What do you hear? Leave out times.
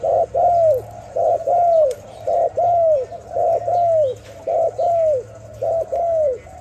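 Feral pigeons cooing: a steady run of short coos, each falling in pitch, over a low rumble.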